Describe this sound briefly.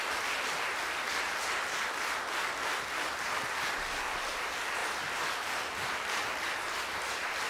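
A large audience applauding.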